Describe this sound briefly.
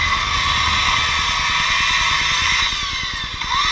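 Chainsaw running at full speed as it cuts through a dry apricot stump and its roots.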